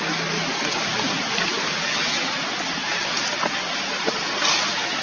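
Steady outdoor background hiss with no clear source, with a few faint ticks in the second half.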